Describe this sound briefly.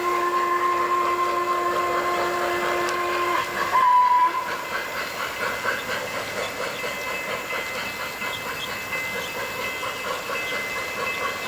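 Onboard sound system of an O-scale model Norfolk & Western Y6b articulated steam locomotive working hard under a coal train: steady rhythmic steam chuffing.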